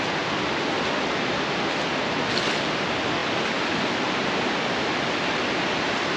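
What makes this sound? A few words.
stream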